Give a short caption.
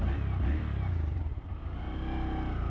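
Honda MSX125 Grom's small single-cylinder four-stroke engine running as the bike rides off.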